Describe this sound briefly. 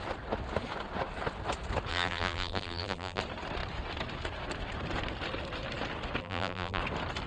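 Water splashing and spattering against the hull of a small wooden sailboat under way in choppy water, with wind buffeting the microphone.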